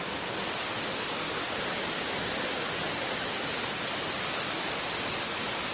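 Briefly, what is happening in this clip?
Steady rush of falling water from Temurun Waterfall, a tall waterfall pouring down a rock face.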